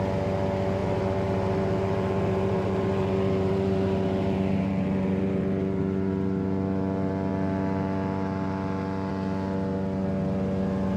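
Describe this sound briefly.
Tractor engine running steadily, powering a Ceccato Tritone Maxi chipper through its PTO shaft.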